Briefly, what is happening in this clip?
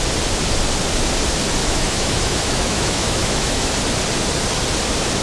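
Wind blowing through tall meadow grass and the leaves of the trees.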